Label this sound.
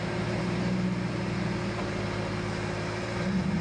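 vacuum cleaner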